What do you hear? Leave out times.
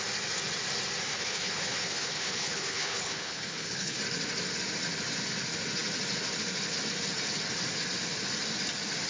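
Claas Lexion 760 combine harvester running under load while cutting and threshing a pea crop.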